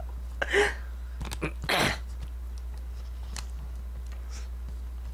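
A man's breathy exhale as his laughter trails off about a second in, then one short, sharp breath or sniff at about two seconds. After that, faint clicks of wooden chopsticks against a foil ramen pouch.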